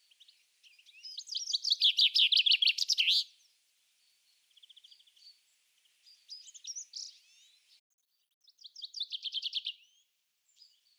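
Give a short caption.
Songbirds singing.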